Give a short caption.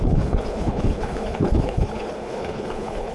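Bicycle riding along a paved street: wind buffeting the microphone in irregular low gusts over a steady background of road noise.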